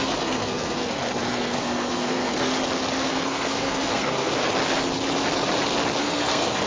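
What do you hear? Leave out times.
Racing motorcycle engine heard onboard at speed, under heavy wind rush across the microphone.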